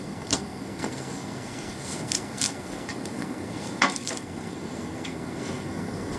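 Scattered sharp clicks and light rustles of a nylon pop-up pet play tunnel as a kitten scrambles about in it, the loudest about four seconds in.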